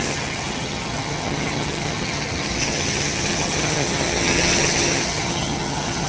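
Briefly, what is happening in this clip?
Ocean surf breaking on the shore, swelling and easing in waves, with wind rumbling on the microphone.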